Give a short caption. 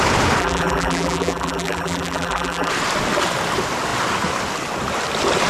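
Sea surf washing against a rocky shore, with wind buffeting the microphone as a low rumble.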